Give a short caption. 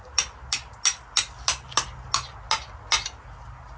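A metal spoon clinking against glass bowls while Schmand is scraped out of a small glass bowl into a larger one.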